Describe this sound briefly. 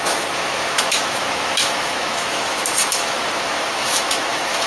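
Light, irregular clicks and taps of hands handling the parts of an opened laptop (plastic, cable connectors).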